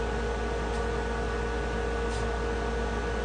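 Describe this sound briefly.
Steady electrical machine hum with hiss, several fixed tones held unchanging throughout, and a few faint clicks scattered through it.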